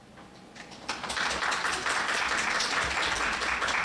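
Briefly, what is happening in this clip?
Audience applauding.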